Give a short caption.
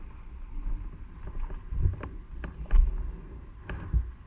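Wind and motor noise on the microphone of a moving motorcycle: an uneven low sound that swells and fades, with scattered sharp knocks.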